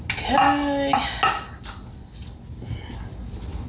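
Wooden spoon knocking against a saucepan and a ceramic baking dish as meat sauce is scooped and spread. Three sharp knocks come in the first second and a half, with a short, steady squeaky scrape between the first two.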